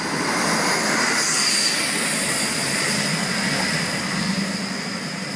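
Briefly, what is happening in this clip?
Class 43 HST diesel power car 43073 accelerating away and fading into the distance. It screams.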